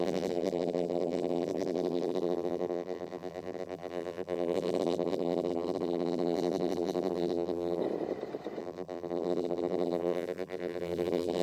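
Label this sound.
RC car motor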